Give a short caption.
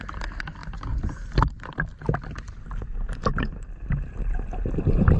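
Sea water sloshing and splashing around a camera held at the surface beside a boat, with many sharp splashes and drips.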